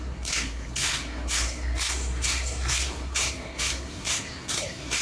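Hand-twisted grinder cracking Himalayan pink salt crystals: a steady series of short crunchy rasps, about two a second, one with each twist of the grinder.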